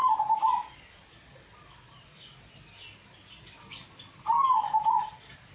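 Zebra dove (perkutut) cooing twice, about four and a half seconds apart: each phrase lasts about a second, a sharp opening note followed by a quick run of lower, stepped notes.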